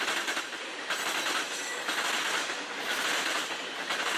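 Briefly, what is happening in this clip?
Freight cars of a CN manifest train rolling through a railway diamond crossing: steel wheels bang across the crossing in a steady rapid clatter, the knocks coming in quick groups under a continuous rolling rumble.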